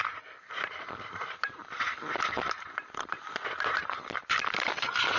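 Skis scraping over packed snow as a skier gets moving downhill: an irregular run of scrapes and sharp clicks.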